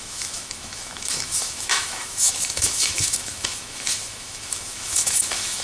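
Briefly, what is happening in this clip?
Newspaper rustling and crinkling in irregular bursts under a Border Collie puppy's paws as it scrambles and tugs at a wool sock.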